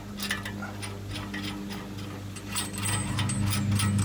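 Steel nut and washer being spun by hand onto a long threaded bolt: light, irregular metallic clicks and ticks, coming faster in the last couple of seconds. A steady low hum runs underneath.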